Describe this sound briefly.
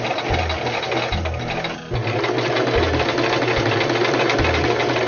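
Electric domestic sewing machine running, stitching a patch onto thick woven jiu-jitsu gi fabric.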